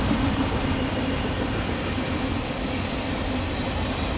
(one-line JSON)
{"title": "Castlewood State Park, Ballwin, Missouri, USA - Castlewood Freight Trains", "date": "2020-09-15 18:37:00", "description": "Castlewood State Park. Recording from about 60 feet (18 meters) away of two freight trains crossing bridge over road. A train first passes from West to East followed almost immediately by one going the other direction.", "latitude": "38.55", "longitude": "-90.54", "altitude": "136", "timezone": "America/Chicago"}